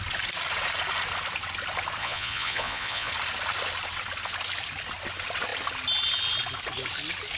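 Constant splashing of many fish thrashing at the water's surface, crowded together in a net, with sharper louder splashes now and then as a plastic basket scoops through them.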